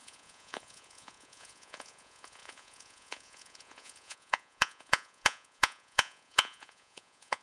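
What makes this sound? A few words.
wood splitting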